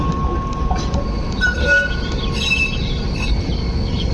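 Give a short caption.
Hong Kong Light Rail vehicle rolling slowly across the depot's curved pointwork and passing close by. Its wheels click over the rail joints and points.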